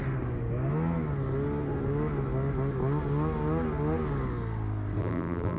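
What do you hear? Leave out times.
Snowmobile engine revving up and down as the sled ploughs through deep powder, its pitch swooping with the throttle.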